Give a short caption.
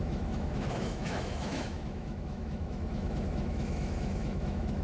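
EMD G8 diesel-electric locomotive idling, a steady low engine drone.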